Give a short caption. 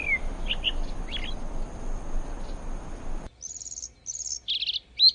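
Songbirds chirping and calling in short bursts and trills, changing in character from one edited segment to the next.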